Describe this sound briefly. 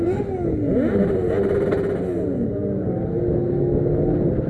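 Motorcycle engines in a slow group ride heard up close from one of the bikes: engines running with repeated rises and falls in pitch as the riders open and close the throttle and change gear.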